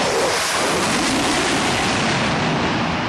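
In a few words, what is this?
crowd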